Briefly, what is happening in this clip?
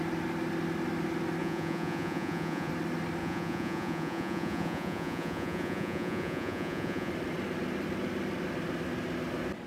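A cat meowing.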